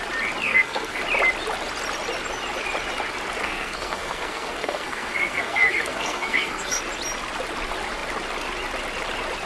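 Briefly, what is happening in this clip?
Shallow stream running over rocks, a steady rush and babble of water.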